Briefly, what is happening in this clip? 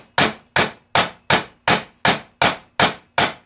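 A metal rock slider for a scale RC crawler banged hard against a metal plate as a stress test.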